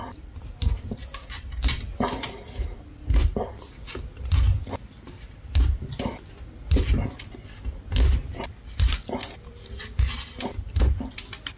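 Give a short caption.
Self-adjusting wire stripper snapping shut and springing open as it strips the insulation from thin LED leads.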